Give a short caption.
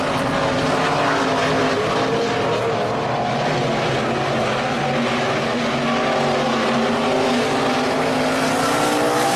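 Several IMCA stock cars' V8 engines racing together on a dirt oval, a loud, continuous mix of engine notes rising and falling as the cars accelerate and back off around the track.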